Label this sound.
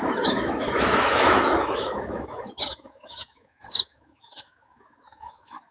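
bird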